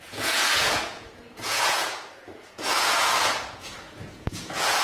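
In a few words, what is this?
tile rubbing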